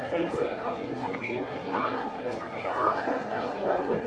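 Indistinct chatter of several people talking over one another at once, no single voice clear.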